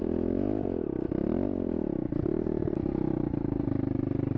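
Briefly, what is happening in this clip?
Small pit bike's single-cylinder engine running under the rider, its revs rising and falling a few times with the throttle before settling to a steadier run.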